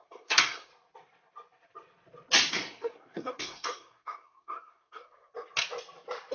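A dog pawing and nosing at a white kitchen drawer: a series of sharp knocks and scrapes of paws and claws against the drawer, mixed with the dog's short whines.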